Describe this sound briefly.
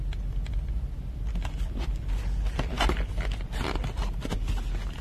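Rustling and scattered small clicks of a screwdriver and bit set and its packaging being handled.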